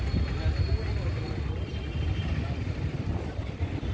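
Steady low rumble of street traffic, with faint voices in it.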